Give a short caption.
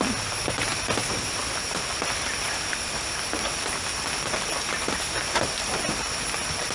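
Forest ambience: a steady high-pitched insect drone, with scattered sharp clicks and snaps throughout.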